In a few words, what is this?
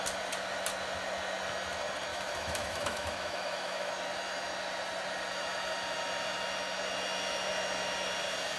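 hair dryer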